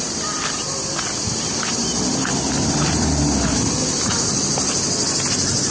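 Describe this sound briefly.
Steady high-pitched chirring of insects.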